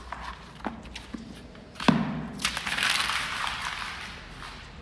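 Objects being handled on a concrete tabletop: a few light taps, then a sharp knock about two seconds in as a book is set down, followed by a paper rustle for a second or so that fades away.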